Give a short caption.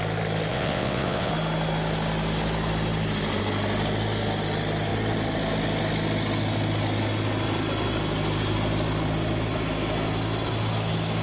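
Boat engines running steadily. First comes the open-mounted inboard engine of a wooden river boat, a loud even drone with a strong low hum.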